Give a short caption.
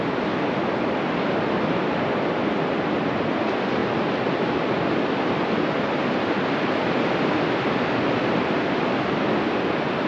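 Ocean surf: a steady, even wash of breaking waves with no distinct rise and fall of separate swells.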